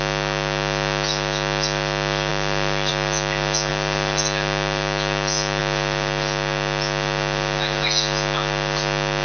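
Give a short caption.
Steady electrical mains hum with many harmonics.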